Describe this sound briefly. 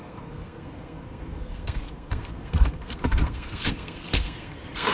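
Monofilament cast net handled, thrown and hauled back from the deck of a skiff.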